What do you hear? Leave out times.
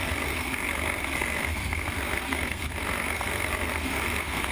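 Honda CRF450 dirt bike's single-cylinder four-stroke engine running and revving up and down as the bike pulls away and speeds up, heard from a helmet-mounted camera.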